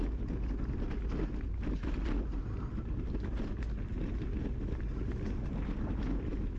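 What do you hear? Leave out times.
Wind rushing over the microphone of a mountain bike's on-board camera, with the bike rattling and knocking continually as it rides over rough trail.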